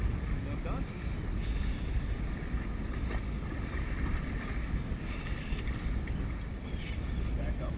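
Low, steady wind rumble on the microphone, with faint water noise around a small boat.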